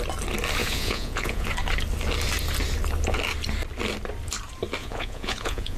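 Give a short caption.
Close-miked crunching and chewing of crispy fried chicken and taco shells, with irregular crackly bites throughout.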